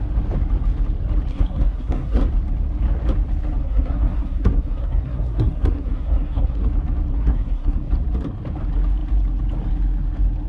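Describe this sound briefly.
Small fishing boat's motor running with a steady low rumble, with wind on the microphone.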